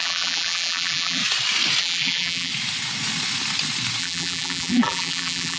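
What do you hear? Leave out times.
Potatoes, onion, bacon and sausages sizzling in a hot metal frying pan, with a fork or spoon scraping and clinking against the pan.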